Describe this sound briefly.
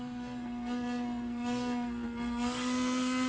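Honda Civic EF9 race car's four-cylinder engine at high revs, heard from inside the stripped cabin on a circuit lap.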